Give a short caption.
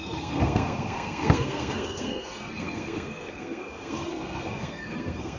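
New York City subway train running through an underground station, heard from inside the car: a steady high wheel squeal against the rails, with irregular clanks and knocks from the wheels and running gear.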